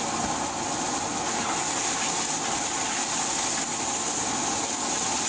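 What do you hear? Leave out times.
Fried rice being stir-fried in a wok over a gas burner: a steady rush of burner and sizzle.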